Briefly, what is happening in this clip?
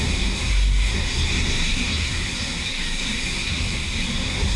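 Seaside ambience: wind rumbling unevenly on the microphone over the steady hiss of surf washing onto the beach.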